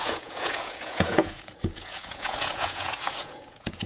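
Crinkling and rustling of trading cards in clear plastic sleeves and holders as they are pulled out of a fabric fanny pack, with a few light clicks as the holders knock together.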